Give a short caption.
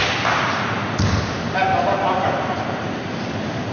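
Indoor basketball game: a basketball bouncing repeatedly on a wooden gym floor, with brief sneaker squeaks and players calling out, all echoing in the hall.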